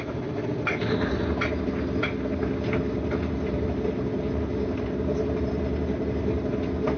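Tugboat's diesel engine running steadily under tow load, heard close to its exhaust stack, with a few faint clicks over it.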